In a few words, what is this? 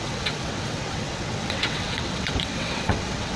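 clicks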